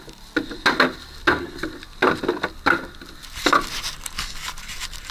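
Hammer blows striking wooden blocks: a series of sharp wooden knocks, about five strong ones, irregularly spaced less than a second apart, with fainter knocks between.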